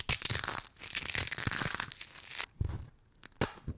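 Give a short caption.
Thin, dry, crispy soap slices snapped and crumbled by hand.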